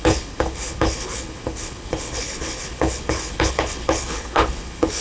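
Chalk writing on a chalkboard: short sharp taps and scrapes as capital letters are written, a few in the first second, a pause, then a quicker run of strokes.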